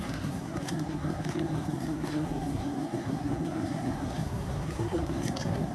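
Narrow-gauge diesel locomotive's engine running steadily as the locomotive moves slowly along the station track.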